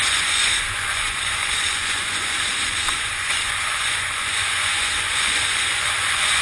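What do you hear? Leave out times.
Wind rushing over a skier-mounted camera's microphone, with skis hissing through powder snow on a fast downhill run.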